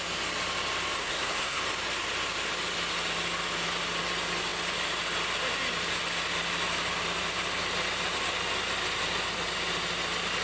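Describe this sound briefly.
Sawmill bandsaw machinery running steadily.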